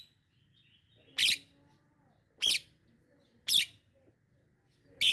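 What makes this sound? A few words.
myna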